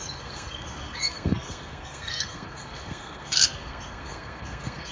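Rainbow lorikeets chattering: many short, sharp chirps, with one louder harsh screech about three and a half seconds in. A low thump about one and a half seconds in.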